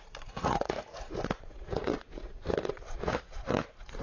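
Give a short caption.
Crunching and chewing of hard frozen purple ice bars, close to the microphone.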